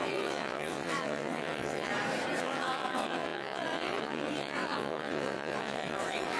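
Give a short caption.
Church congregation greeting one another: many voices chatting at once, overlapping at an even level in a large sanctuary.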